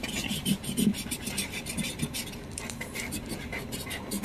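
Felt-tip markers scratching on paper as two children color, a quick, uneven run of short strokes, with one sharper tick about two and a half seconds in.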